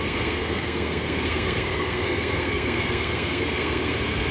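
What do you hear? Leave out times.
DD51 diesel-hydraulic locomotive's twin diesel engines running with a steady drone as it creeps along the yard track.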